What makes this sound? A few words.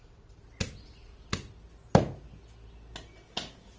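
knife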